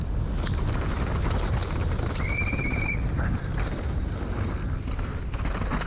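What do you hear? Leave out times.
Downhill mountain bike ridden fast down a dirt trail: steady wind rush on the microphone, with tyres on dirt and the bike clattering and rattling over the bumps.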